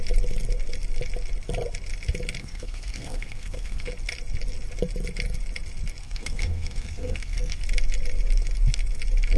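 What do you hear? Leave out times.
Underwater noise picked up through an action camera's waterproof housing as a diver swims: a low rumbling water wash with muffled knocks and gurgling.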